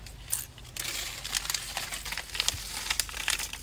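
Crinkling of a Rap Snacks potato chip bag as a hand works in it, a run of quick sharp crackles over the low steady hum of the car cabin.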